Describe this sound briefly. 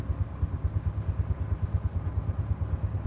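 John Deere row-crop tractor's diesel engine running steadily at working speed as it pulls and drives a John Deere CX-15 batwing rotary cutter through weeds, its spinning blades adding a rushing noise over the engine.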